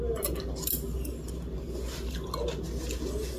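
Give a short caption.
Someone eating fried chicken: scattered crisp clicks and crackles as the crispy coating is picked apart by hand and chewed, with a few sharper snaps, over a steady low hum.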